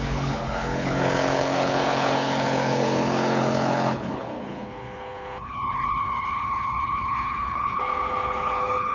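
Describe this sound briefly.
A car engine held at high revs with loud tyre noise, as in a burnout.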